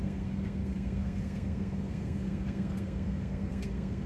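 Steady cabin drone inside a Boeing 737-800 taxiing into the gate on its one engine still running at idle: a constant low hum with a steady tone.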